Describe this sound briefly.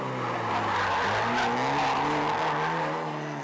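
Street cars running hard on a kart track: engines revving high as they pass.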